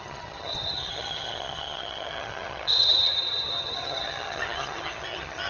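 Referee whistles blowing in a large hall over a murmur of crowd voices, with one loud, short blast about two and a half seconds in. Short squeaks come near the end.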